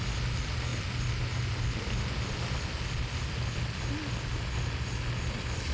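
Steady outdoor background noise: a constant low rumble with an even hiss above it, and no distinct event.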